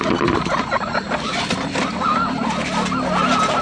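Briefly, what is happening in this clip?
Guinea pigs squeaking.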